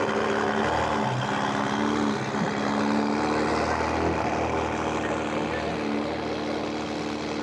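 Ferrari 360 Modena's V8 running at low revs as the car pulls slowly away, its steady engine note fading gradually.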